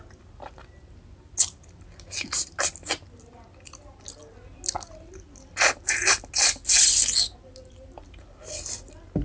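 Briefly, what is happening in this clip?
Close-up mouth sounds of a man eating rice and mutton curry by hand.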